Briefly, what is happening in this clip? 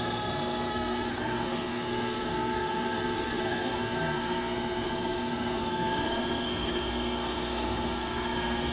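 A fan made from a hoverboard's brushless hub motor, spinning at high speed: a steady electric whine made of several tones that drift slightly in pitch, over a rush of air from the blade.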